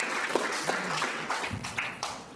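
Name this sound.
applause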